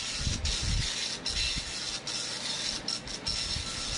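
Epson LX-310 9-pin dot-matrix printer printing a manual self-test after its print head was cleaned: a steady buzz from the print head, broken by a short pause a little under once a second.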